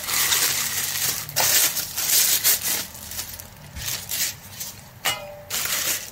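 Thin plastic bag crinkling and rustling as it is handled and pulled off a handheld inkjet printer, with light handling knocks and one sharper clack about five seconds in.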